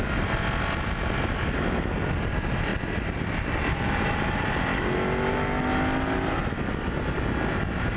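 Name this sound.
motorcycle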